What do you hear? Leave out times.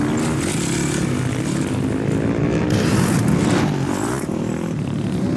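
Several supermoto motorcycles racing, their engines revving up and down through the gears, several pitches overlapping at once.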